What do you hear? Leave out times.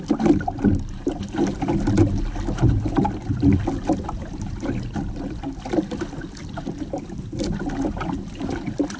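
Sea water sloshing and lapping against the hull and outrigger floats of a small canoe, in uneven splashes.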